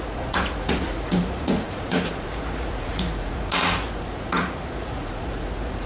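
A child tapping a marker down onto paper on a table: a string of about nine sharp, irregular taps, with the loudest about three and a half seconds in.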